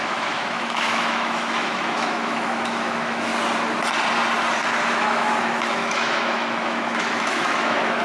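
Ice hockey game in play: skates scraping on the ice, with scattered sharp clacks of sticks and puck over a steady low hum.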